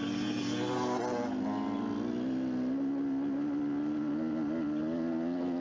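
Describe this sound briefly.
Dirt bike engine running while riding on a dirt road, its note rising and falling with the throttle.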